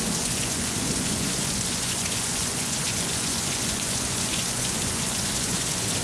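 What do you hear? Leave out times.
Monsoon thunderstorm.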